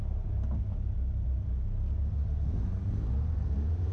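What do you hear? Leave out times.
Caterham Seven race car's engine idling with a steady low rumble.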